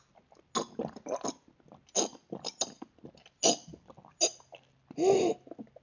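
A person gulping water from a glass in a run of quick, noisy swallows, acted out as someone desperately thirsty. A short vocal sound breaks in about four and a half seconds in.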